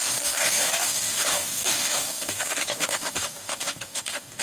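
Metal spatula stirring and scraping a thick ground-seed-and-nut paste around a metal kadhai as it cooks. The scraping strokes grow sparser and quieter in the second half.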